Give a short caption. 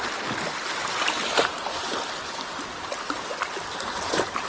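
Small sea waves lapping and splashing close by, a steady wash with scattered sharp splashes.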